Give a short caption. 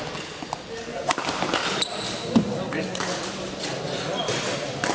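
Badminton singles rally.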